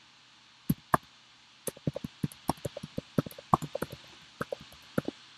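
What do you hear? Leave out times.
Computer keyboard being typed on.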